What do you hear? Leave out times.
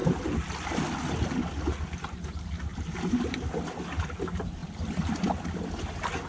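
Sea water washing and lapping against shoreline rocks, with wind buffeting the microphone.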